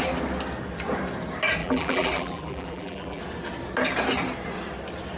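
A spatula stirring and scraping keema masala frying in a pressure cooker pot, knocking sharply against the pot twice, about one and three and a half seconds in, over a steady sizzle.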